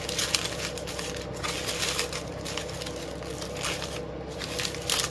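Poly ribbon crinkling and rustling in the hands as the loops of a bow are twisted and fluffed up, with uneven crackles and a few short pauses.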